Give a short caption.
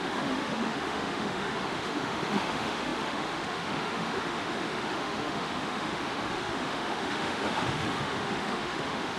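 Shallow mountain river rushing steadily over rocks.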